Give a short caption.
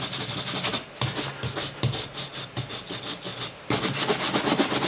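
Horsehair brush buffing dried shoe cream off a black leather parade boot, in rapid back-and-forth strokes with a few short pauses. This is the buffing stage that brings up the shine.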